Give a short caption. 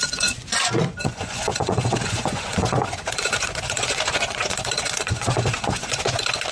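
Cake batter being stirred and whisked in a glass bowl, with chopsticks and a wire whisk clicking and scraping against the glass in quick irregular strokes.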